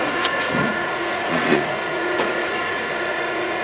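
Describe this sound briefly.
Okamoto ACC124N hydraulic surface grinder running, a steady hum with several held tones.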